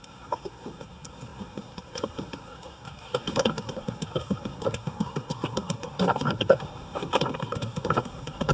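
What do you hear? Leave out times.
A man gulping sweet tea straight from the bottle.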